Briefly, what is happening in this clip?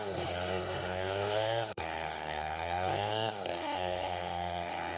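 Stihl two-stroke chainsaw cutting through palm trunks at full throttle.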